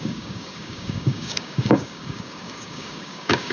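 Scattered handling clicks and knocks as scissors and small plastic mount parts are handled over a carbon-fibre helmet shell. The loudest is a sharp knock about two seconds in, and a quick cluster of clicks comes near the end.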